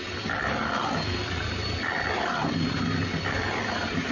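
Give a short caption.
Electric hand mixer running steadily with a high whine, its beaters churning cake batter in a stainless steel bowl while eggs are beaten one by one into the creamed butter and sugar.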